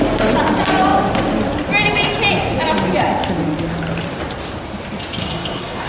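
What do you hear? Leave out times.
Indistinct voices talking and calling, some high-pitched, over a pony's hooves walking.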